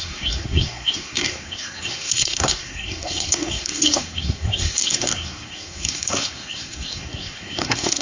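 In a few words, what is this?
bird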